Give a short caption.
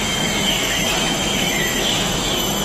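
Low, steady outdoor ambience with insects trilling continuously at a high pitch.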